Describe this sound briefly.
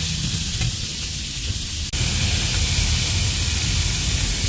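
Chicken pieces sizzling in a frying pan over a wood fire: a steady frying hiss, with a few sharp clicks along the way.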